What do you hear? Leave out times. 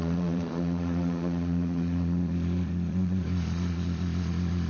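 Saab 340B's twin GE CT7-9B turboprop engines and propellers running with a steady, deep drone.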